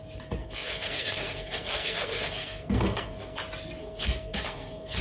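Hands rubbing and pressing an egg-coated pork cutlet into dry breadcrumbs in a glass bowl: a gritty rustling for a couple of seconds, then one louder thump about three seconds in and a few lighter taps after it.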